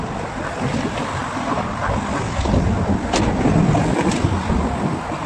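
Wind buffeting the microphone over the steady rush of car traffic, swelling a little about two and a half to three and a half seconds in.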